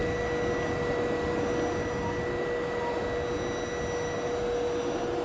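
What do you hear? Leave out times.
Electric trains at a station.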